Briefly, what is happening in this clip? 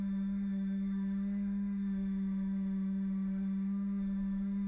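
Electric brushless motor and pusher propeller of a Bixler 1.1 RC plane, heard from a wing-mounted camera, running with a steady, loud hum.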